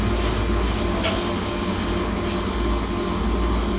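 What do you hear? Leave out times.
Aerosol spray can spraying primer onto sheet metal: a hiss that comes in a few quick short sprays.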